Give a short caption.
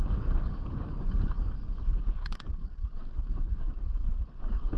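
Wind rushing over a chest-mounted action camera's microphone and the steady rumble of a Canyon Strive mountain bike rolling down a dirt trail.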